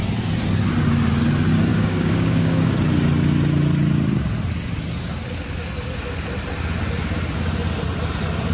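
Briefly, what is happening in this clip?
Off-road vehicle engines running as ATVs and side-by-sides splash through a shallow creek, with rushing water. Later a side-by-side UTV's engine revs up and down repeatedly as it climbs a rock ledge.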